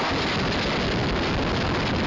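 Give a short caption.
Edge Marine Velocity LS 21-foot jet boat running at speed, loud and steady.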